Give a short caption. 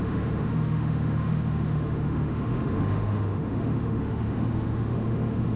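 Jet ski engine running, its low pitch stepping up and down as the throttle changes.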